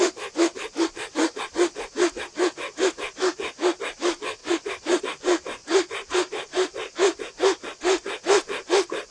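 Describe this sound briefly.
Kundalini breath of fire.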